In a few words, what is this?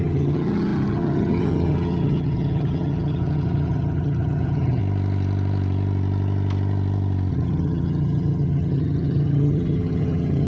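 motorcycle engine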